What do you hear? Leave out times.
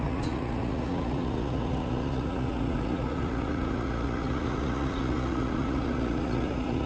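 A steady low mechanical hum at one unchanging pitch over a hiss of background noise, with a few faint clicks.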